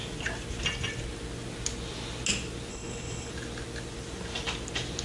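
Paintbrushes being put down and picked up: a few faint taps and ticks, with one sharp click about two and a half seconds in, over a low steady electrical hum.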